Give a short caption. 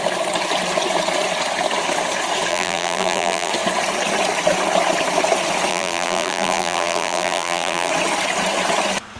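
Small mountain stream trickling and splashing over rocks in a thin cascade, a steady rush of running water.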